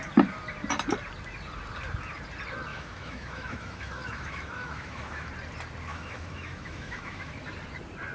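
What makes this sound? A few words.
rooster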